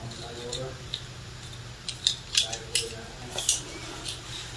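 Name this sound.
handling noise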